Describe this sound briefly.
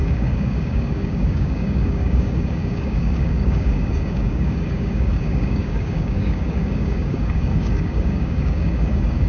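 Steady low rumble inside an Airbus A321 cabin, from its IAE V2500 engines and the airframe, holding an even level throughout.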